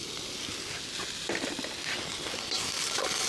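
Chopped onions, peppers, chillies and garlic sizzling in hot oil in a wok, with a wooden spatula scraping and knocking against the pan from about a second in. The sizzling and stirring grow louder over the second half.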